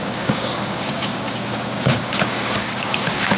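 A single sharp thud of a soccer ball being kicked, about two seconds in, over a quiet backyard background, followed by a few faint light ticks.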